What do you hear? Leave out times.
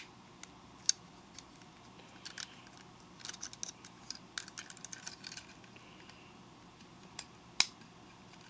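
Plastic parts of a Galoob Star Wars Action Fleet toy ship clicking as they are handled and worked apart.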